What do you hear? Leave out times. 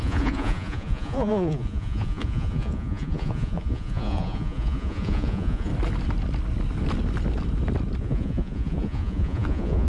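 Wind buffeting the action camera's microphone over the rumble of a Trek Remedy full-suspension mountain bike's tyres and frame on a fast dirt singletrack descent, loud and continuous with frequent knocks and rattles from the trail.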